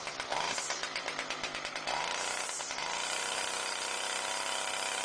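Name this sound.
string trimmer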